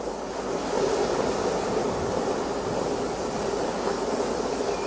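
Ocean surf: a steady rush of breaking waves that fades in from silence and then holds level, a recorded wave sound rather than the scene pictured.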